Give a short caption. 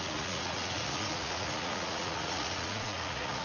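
Super Puma twin-turbine helicopter running on the ground after landing, its main rotor still turning. It makes a steady drone with a constant low hum and a thin high whine.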